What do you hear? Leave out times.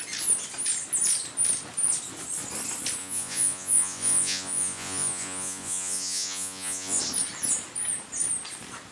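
Hummingbirds at a nectar feeder giving quick series of very high, thin, squeaky chips.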